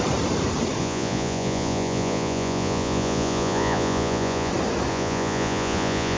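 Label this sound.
ocean waves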